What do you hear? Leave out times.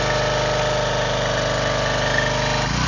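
Single-cylinder 7.75 hp Briggs & Stratton engine of a Craftsman 2700 PSI pressure washer running steadily under load while the pump drives a high-pressure spray, on a test run of its TIG-welded cast aluminium pump manifold.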